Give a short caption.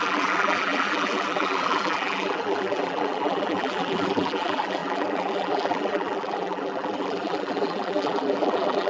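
Boeing 737-400's two CFM56-3 turbofan engines running at taxi power: a steady whine over a rushing hiss.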